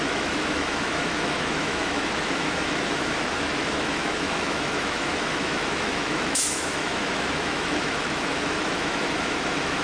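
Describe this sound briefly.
A Scania K310UD double-decker bus standing with its Scania DC9 engine idling, heard inside the lower-deck cabin under a steady rush of air-conditioning.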